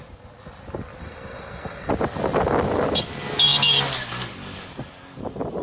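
Tao Tao Hellcat 125's small single-cylinder 125cc engine as the bike rides up and passes close by, its pitch rising and falling with the throttle. It is loudest about two to four seconds in, with a brief high whine as it goes past, then fades as the bike pulls away.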